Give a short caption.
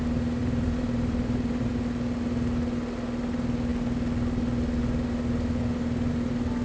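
Steady machine hum at one constant pitch, with no change in speed or level.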